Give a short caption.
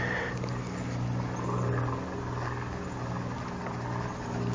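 Engine running steadily, a low even hum.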